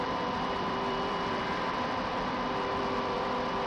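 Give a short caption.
Automated steel-bar handling machinery running.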